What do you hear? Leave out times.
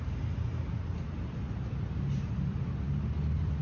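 Low, steady rumble of a car idling.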